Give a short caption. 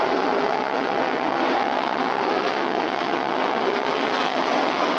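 A pack of late model stock cars' V8 engines running at racing speed, a steady loud drone with several engine notes sliding up and down as the cars pass.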